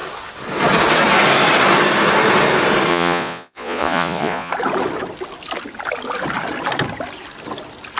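Water splashing and sloshing as people wade through shallow muddy water, with a louder steady rush for about three seconds that cuts off suddenly, then scattered small splashes and one sharper splash near the end.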